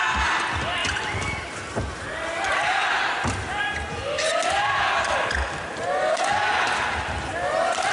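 Badminton doubles rally: rackets striking the shuttlecock in quick exchanges, with shoes squeaking on the court mat and feet thudding, the squeaks bunching around the middle and latter part.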